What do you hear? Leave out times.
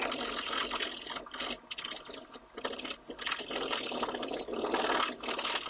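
Graphite pencil shading on paper: a steady scratchy rubbing in back-and-forth strokes.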